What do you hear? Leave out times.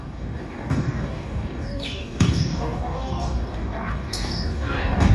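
A volleyball being struck and bouncing on a hardwood gym floor, several separate sharp knocks spread through, echoing in a large gymnasium.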